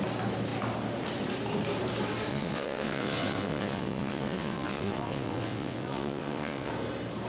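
Indistinct murmur of voices in a hall, with scattered footsteps and knocks on a wooden stage floor as players move about between pieces. A sharper knock comes about two and a half seconds in, over a steady low hum.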